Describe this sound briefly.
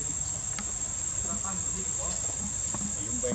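Insects droning, one steady high-pitched tone that does not let up. Two short sharp clicks break through.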